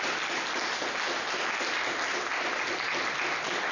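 Audience applauding, many hands clapping steadily at an even level throughout.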